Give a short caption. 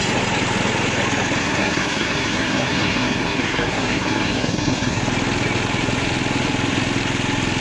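A small engine running steadily at an even pitch.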